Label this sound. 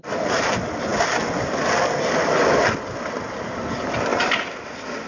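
skateboard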